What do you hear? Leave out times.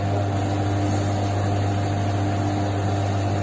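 Steady low electrical hum with a faint even hiss underneath, unchanging throughout.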